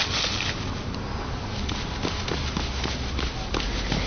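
Soft footsteps approaching across a room floor, a few light steps mostly in the second half, over quiet room tone with a light click near the start.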